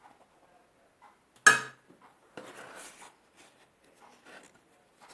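Soft rustling and crinkling of phyllo pastry sheets being folded by hand, with one sharp knock about one and a half seconds in.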